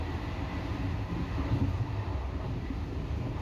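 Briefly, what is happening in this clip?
Passenger train running along the track: a steady rumble of wheels on rail, with a faint high steady tone above it.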